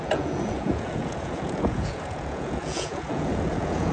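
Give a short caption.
City road traffic heard from a moving bicycle: passing cars and wind rushing on the microphone.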